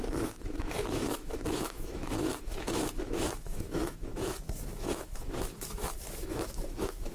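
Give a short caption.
Close-miked biting and chewing of hard, frosty purple balls: many sharp crunches in quick succession.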